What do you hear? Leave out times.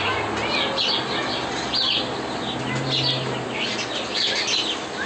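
Birds chirping: many short, high chirps in irregular runs, over a faint steady background hum.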